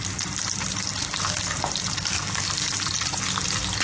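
Bacon sizzling in its own fat in a frying pan: a dense, steady crackle with many sharp spits and pops throughout.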